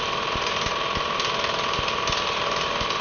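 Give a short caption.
Home-movie film projector running: a steady, fast mechanical clatter with a constant whirring hum.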